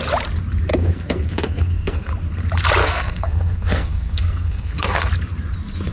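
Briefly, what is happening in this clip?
A hooked fish splashing at the pond surface in short, irregular bursts while it is played on a long pole, over a steady low rumble.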